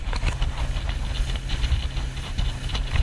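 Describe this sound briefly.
Boat's outboard motor running steadily as the boat travels, with wind buffeting the microphone and scattered knocks and crackles of water and hull.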